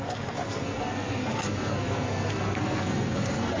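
Low rumble of engines in the background, growing gradually louder, with faint voices.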